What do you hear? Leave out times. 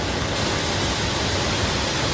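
A waterfall rushing: the heavy, steady wash of falling water.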